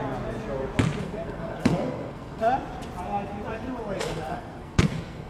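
A basketball bouncing on a hard court: a few sharp thuds spread over the seconds, with men's voices talking in the background.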